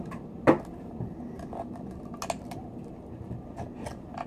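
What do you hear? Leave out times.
A small hand tool prying at the lip of a large pearl oyster shell: scattered clicks and scrapes of the tool against the shell.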